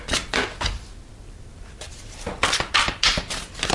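A deck of tarot cards being shuffled by hand: two runs of quick, papery card taps, the first in the opening second and a louder one about three seconds in.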